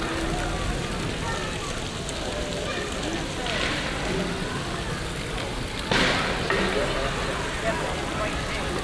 paris, rue brisemiche, stravinsky fountain
the famous jean tinguely - stravinsky fountain recorded in october 2009, unfortunalely half of the fountain objects are not working any more. in the background skater and tourist crowd
international cityscapes - social ambiences and topographic field recordings